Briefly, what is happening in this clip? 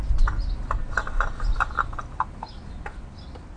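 Muffled bumps and a run of short, sharp clicks as a new oil filter is screwed onto the engine by hand, with birds chirping faintly in the background.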